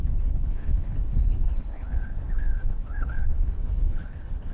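Birds calling in the bush, a few short warbling whistles and thin high notes, over a steady low rumble.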